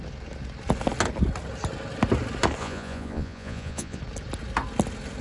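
Car engine idling, with a string of sharp clicks and knocks as the bonnet is unlatched and raised.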